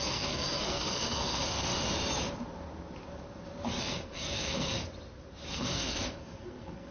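Hissing in four bursts: one lasting nearly three seconds, then three short ones of about half a second each.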